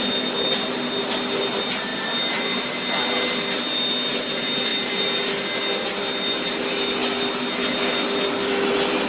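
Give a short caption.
Spiral paper tube making machine running: a steady mechanical hum and whir.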